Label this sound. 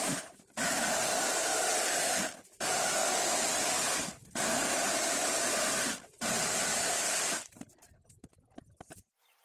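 power tool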